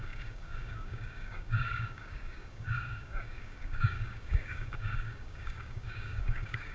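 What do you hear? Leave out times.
Indistinct, muffled voices in short bursts, with the low rumble and occasional knocks of a helmet-mounted camera moving.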